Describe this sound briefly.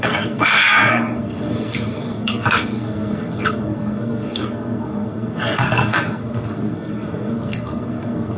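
Clay teapot and small teacup handled on a tea tray: a few sharp clinks and knocks of pottery.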